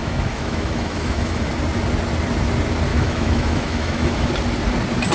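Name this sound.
machine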